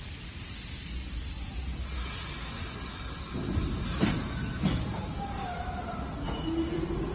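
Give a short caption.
R46 subway train pulling out of the station, its low rumble growing louder.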